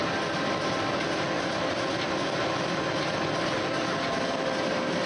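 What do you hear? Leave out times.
A Botheven NRP-series stack-type flexographic printing machine running as it prints a roll of woven polypropylene fabric: a loud, steady mechanical din with a few constant hums.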